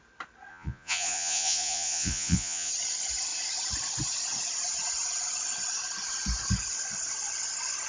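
Aerosol insecticide spray can hissing in one long continuous burst that starts about a second in and eases a little about six seconds in, with a few low handling thumps.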